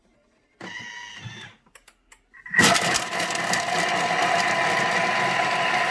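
Thermomix TM6 blade spinning at speed 5, chopping ingredients in the mixing bowl for about four seconds, starting about two and a half seconds in and stopping abruptly.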